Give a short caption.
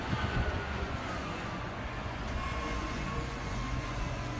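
Caterpillar 120M motor grader's diesel engine running as the machine drives past on a dirt road. A deep rumble carries a thin whine that slowly falls in pitch.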